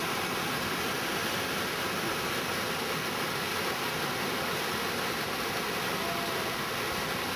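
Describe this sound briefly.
Large waterfall, a steady rush of falling and churning water.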